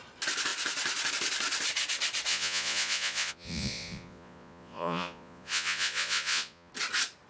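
Sandpaper rubbed back and forth by hand on a pine board, in quick even strokes of about eight a second for some three seconds. A dull knock follows, then two shorter bursts of sanding strokes.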